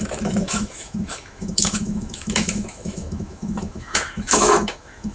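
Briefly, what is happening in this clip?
Irregular clicks and rustling from things being handled at a desk.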